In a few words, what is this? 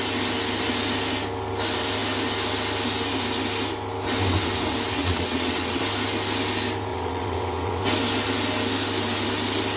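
vapour blaster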